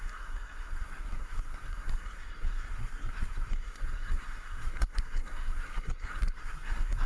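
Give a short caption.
Steady wind rush and rumble on a bicycle-mounted GoPro as the bike rides along a sidewalk, with occasional sharp knocks as it jolts.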